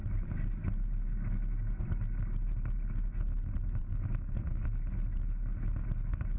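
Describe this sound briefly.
Polaris 900 side-by-side's engine running steadily as it drives along a dirt trail, picked up by a camera mounted on its hood.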